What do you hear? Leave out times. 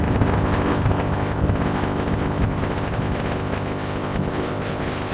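Wind rushing over the microphone on a motorcycle at highway speed, with the engine's steady hum underneath, its pitch drifting slightly.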